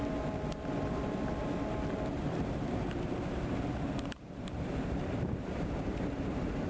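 Tugboat's diesel engine running steadily as the boat passes close by, a low hum under wind noise on the microphone. The sound drops out briefly about four and a half seconds in.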